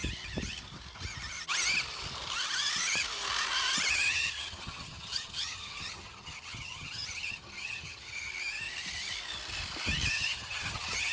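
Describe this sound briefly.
Kyosho Turbo Optima RC buggy running on a 10.5T brushless motor: a high whine that rises and falls in pitch with the throttle, swelling and fading as the car accelerates and slows.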